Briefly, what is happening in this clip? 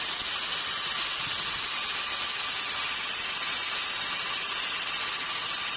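Belt grinder running a 40-grit ceramic belt with a steady hiss.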